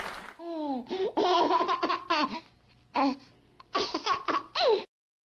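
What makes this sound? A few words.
laughter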